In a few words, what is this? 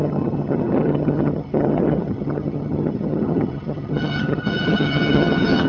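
train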